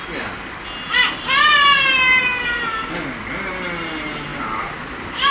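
A toddler's high-pitched vocal squeal: a short yelp about a second in, then a long whining call that falls in pitch, followed by quieter babbling.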